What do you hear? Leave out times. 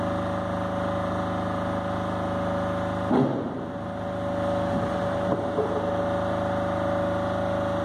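Donkey engine running steadily to drive the hydraulic tipping gear as the ram raises the container, with a steady whine over the engine hum.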